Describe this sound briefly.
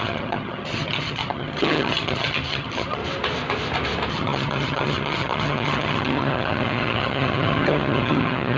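Small clicks and knocks of metal and plastic copier fuser-unit parts being handled and fitted.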